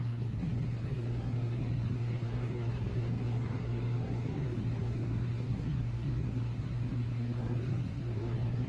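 Steady low hum inside an AnsaldoBreda P2550 light rail car standing at a station, from the car's onboard equipment running while it waits, with faint voices around it.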